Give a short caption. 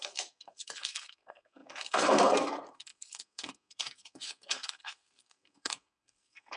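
Fast-forwarded rustling and tearing of a Pokémon TCG box's cardboard and plastic packaging as it is opened by hand, in irregular bursts with short silent gaps between them.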